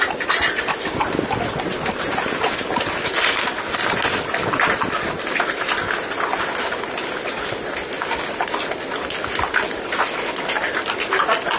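A dog eating soft cake off a plate on the floor: irregular wet licking, lapping and chewing smacks, with small clicks as its mouth works the food.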